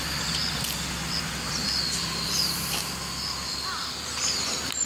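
Outdoor roadside ambience: short high chirps from birds or insects repeating every half second or so over a steady low hum, with one sharp click near the end.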